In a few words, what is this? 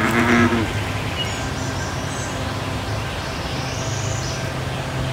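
animal call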